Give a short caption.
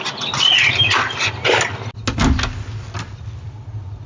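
Front door lock and handle being worked: a run of short clicks and rattles.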